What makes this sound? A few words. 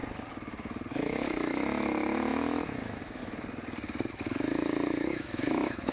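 dirt bike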